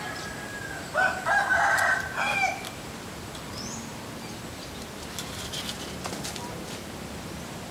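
A rooster crows once, about a second in, a broken call lasting about a second and a half. Faint small bird chirps and light clicks follow.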